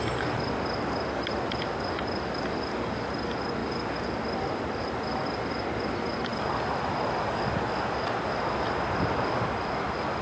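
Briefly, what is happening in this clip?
Outdoor night ambience: insects keep up a steady high-pitched trill over a low, even background rumble.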